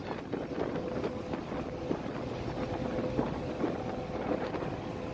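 Car ferry under way, heard from its open vehicle deck: wind buffeting the microphone over the steady running noise of the vessel, with a faint hum that shifts up in pitch a little past halfway.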